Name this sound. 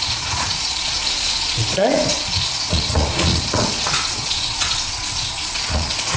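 frying fish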